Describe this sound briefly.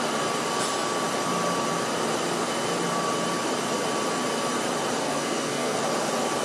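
GROB CNC machining centre running: a steady whirring hum with a constant high whine over it.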